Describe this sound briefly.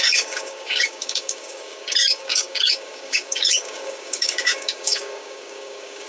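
Light metallic clinks and rattles in scattered clusters as an aluminium intercooler and its charge tubes are handled and fitted into place, over a faint steady hum.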